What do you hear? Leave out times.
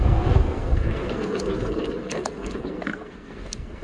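Wind buffeting the microphone over the rumble of a mountain bike's tyres and frame on a fast trail descent.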